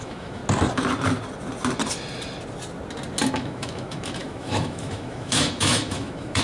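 Thin perforated metal panel handled and set down into the rabbet of a wooden frame: light metallic rattles and taps, with a few sharper clicks about five and a half to six and a half seconds in.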